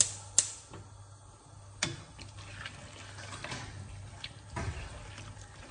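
Silicone spatula stirring and scraping egg-coated pasta in a metal frying pan, a soft wet squishing, with a few sharp knocks in the first two seconds. A low steady hum runs underneath.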